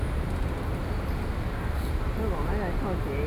Station hall, High-speed rail train traveling through, Sony PCM D50 + Soundman OKM II
新竹縣 (Hsinchu County), 中華民國, 12 May, 18:39